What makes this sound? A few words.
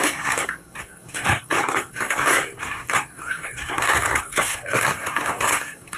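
handling noise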